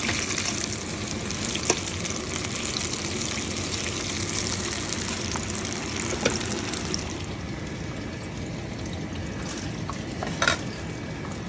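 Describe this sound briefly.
Fish pakora frying in hot oil.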